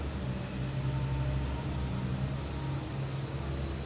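A steady low mechanical hum, like a motor running in the background.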